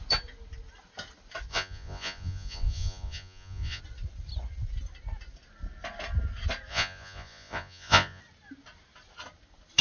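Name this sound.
hammering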